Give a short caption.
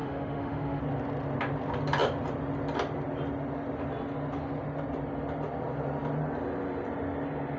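Steady electrical machine hum of a bank ATM and its booth, made of two low tones.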